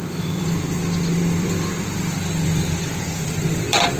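A steady low motor hum, swelling and easing a little, with one sharp click near the end.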